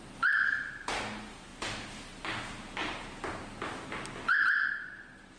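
Two short, loud high-pitched beeps from a 2017 Nissan X-Trail answering its remote key fob, about four seconds apart: the lock or unlock confirmation signal. Several softer knocks sound between them.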